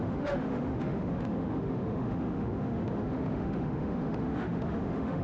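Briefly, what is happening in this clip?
Patrol car driving at well over 100 mph, heard from inside: loud, steady road, tyre and wind noise over the engine's drone.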